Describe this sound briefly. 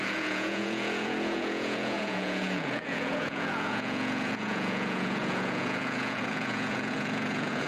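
Monster truck engine revving hard, its pitch climbing and falling several times as the throttle is worked.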